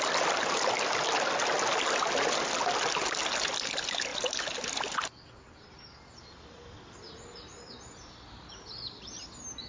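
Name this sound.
birds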